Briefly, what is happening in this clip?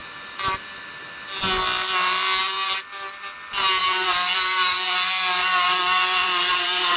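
Dremel rotary tool running at about 15,000 RPM, grinding an aluminum AR-15 upper receiver to enlarge the ejection port.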